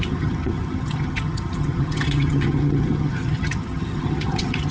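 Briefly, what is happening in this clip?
Ladle scooping vegetables and broth from a pot into a ceramic bowl.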